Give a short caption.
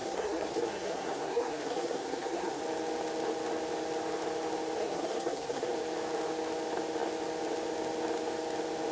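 Robinson R22 helicopter in cruise flight: a steady drone of engine and rotor noise, several steady tones over a hiss, with no change in pitch.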